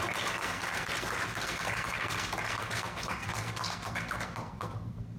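Audience applauding: many hands clapping, thinning out and dying away about four and a half seconds in.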